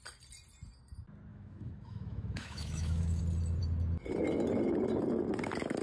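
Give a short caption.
Paint-filled glass bottles smashing on concrete.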